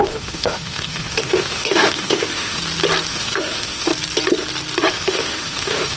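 Garlic, ginger and sliced red onion sizzling in hot cooking oil in a metal pot, with a steady hiss. A spatula scrapes and clacks against the pot in frequent, irregular sharp clicks as the aromatics are stirred.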